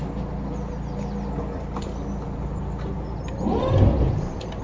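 Boat engine idling with a steady low hum. Loud calls that rise and fall in pitch come in over it about three and a half seconds in and again near the end.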